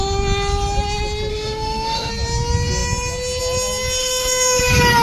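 RC speed delta model plane's motor and propeller whining steadily in flight. The pitch creeps up and the sound grows louder as the plane approaches, then the pitch drops as it passes by near the end. Low wind rumble sits underneath.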